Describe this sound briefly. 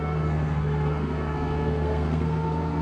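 Vintage Cockshutt farm tractor's engine running, its pitch and loudness slowly rising as it is revved up.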